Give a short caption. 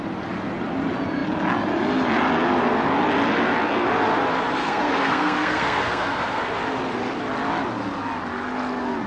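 A field of winged dirt-track sprint cars racing, their engines running hard at speed, heard from the grandstand.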